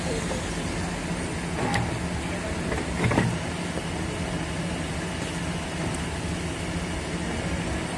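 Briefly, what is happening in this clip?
Steady mechanical background hum and rumble of a workshop.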